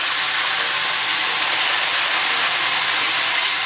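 Steady sizzling hiss of food frying in hot oil.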